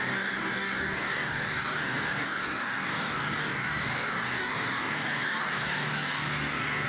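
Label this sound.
diesel railcar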